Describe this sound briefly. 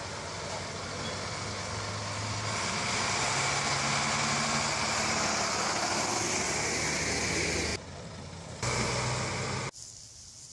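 Military trucks' diesel engines running as they drive past, a heavy six-wheeled wrecker among them. It grows louder as a truck comes close.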